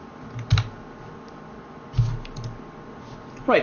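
A few computer keyboard key presses: a sharp click about three-quarters of a second in and a duller knock with a couple of lighter clicks around two seconds in, as a Python script is saved and run. A brief vocal sound comes just before the end.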